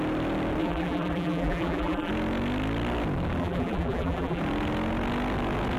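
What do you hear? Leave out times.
Honda TRX450R ATV's single-cylinder four-stroke engine being ridden hard, its note rising and falling in pitch with throttle and gear changes.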